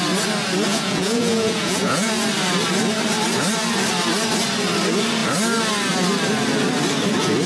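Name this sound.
motorcycle engines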